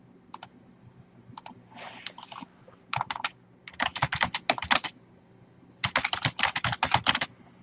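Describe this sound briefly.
Typing on a computer keyboard: two single key taps.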